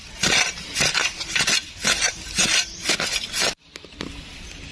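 A metal digging tool striking and scraping hard, gritty soil in quick repeated strokes, about three a second. It stops abruptly near the end, leaving only faint ticks.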